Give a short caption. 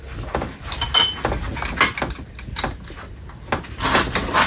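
Irregular metallic clinks, knocks and scraping as a replacement automotive AC compressor is worked into its mounting in the engine bay and its bottom bolt is started by hand. A few sharper knocks stand out among softer rubbing and handling noises.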